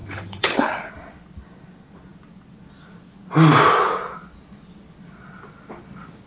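A man lets out one deep sigh about three and a half seconds in, after a sharp click near the start.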